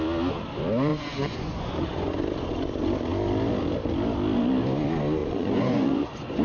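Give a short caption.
Enduro motorcycle engine ridden hard, revving up and down in short bursts, its pitch repeatedly rising and falling as the throttle is opened and closed.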